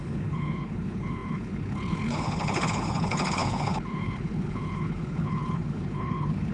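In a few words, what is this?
reversing alarm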